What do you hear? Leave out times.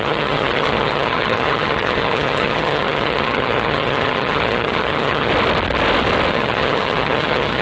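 Loud, steady wind noise on the microphone of a bicycle-borne camera on a fast downhill descent, unbroken throughout.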